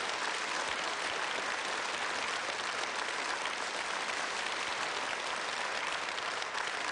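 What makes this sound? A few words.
audience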